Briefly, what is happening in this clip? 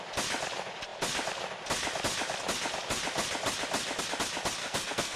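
Rifle gunfire, shot after shot in quick succession.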